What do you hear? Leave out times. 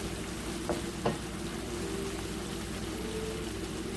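Sliced onions frying in oil in a nonstick pan, sizzling steadily.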